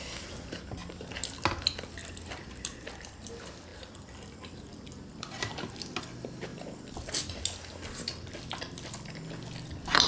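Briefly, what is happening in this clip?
Eating sounds: plastic spoons and forks tapping and scraping against a metal tray and a small glass bowl, with wet chewing of fried flat rice noodles. The clinks come at irregular intervals.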